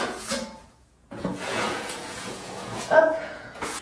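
Steel taping knife scraping joint compound onto a taped plasterboard joint on the ceiling, laying the second fill coat over the tape. Two stretches of scraping: a short one, then after a brief gap a longer one of about two seconds.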